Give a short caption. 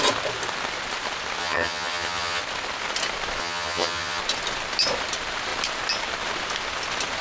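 Heavy rain falling steadily on a tent, heard from inside, with a few scattered sharp clicks and taps.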